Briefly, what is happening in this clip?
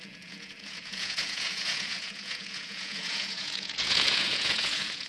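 Thin plastic parts bags crinkling and rustling as they are handled.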